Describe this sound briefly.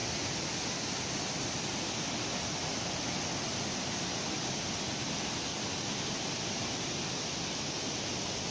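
Waterfall in full flow, white water pouring over rock ledges: a steady, unbroken rush of falling and churning water.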